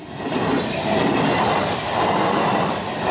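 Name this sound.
train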